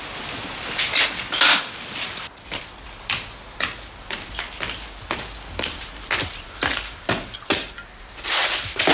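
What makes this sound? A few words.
footsteps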